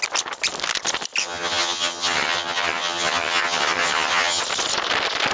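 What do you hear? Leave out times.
Water from a garden hose spray gun jetting against a motorhome's bodywork.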